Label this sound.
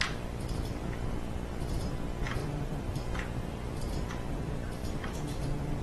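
computer mouse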